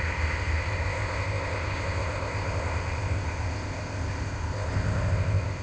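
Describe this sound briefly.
Shantui DH17C2 bulldozer's diesel engine working under load as it pushes mud and soil.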